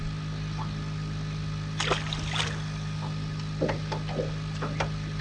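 Handling noise aboard a small fishing boat: a steady low hum throughout, with a few light knocks and a brief splash-like rush about one and a half seconds in.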